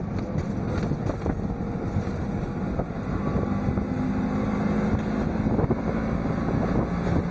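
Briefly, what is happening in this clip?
Auto rickshaw's small single-cylinder engine running under way, its pitch stepping up and down as it speeds up and slows. Road noise and wind come in through the open sides, with wind buffeting the microphone.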